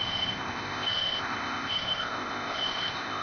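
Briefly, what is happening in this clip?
Concrete mixer truck's diesel engine running while its back-up alarm beeps steadily as it reverses.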